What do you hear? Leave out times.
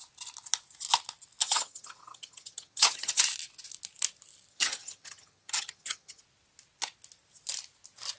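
Clear adhesive tape being peeled off a painted wooden box.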